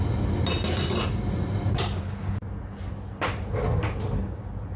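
Metal ladle clattering against a pan of boiling chicken as it is stirred, with a quick run of clinks about a second in and another at two seconds. Then a few duller knocks from kitchenware, over a low steady hum.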